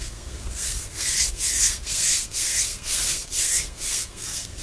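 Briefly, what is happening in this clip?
Close-miked rubbing on an ASMR item.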